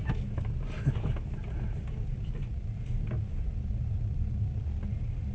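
Steady low rumble in a stopped train carriage, with a few faint clicks.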